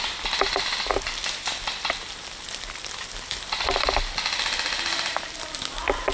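Rustling and crunching of clothing and snow with scattered sharp clicks and knocks as a kneeling player shifts about and handles his gear; the loudest cluster of knocks comes about halfway through, with a few more near the end.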